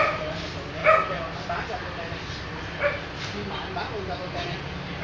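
A dog barking: short single barks a second or two apart, the first two loudest.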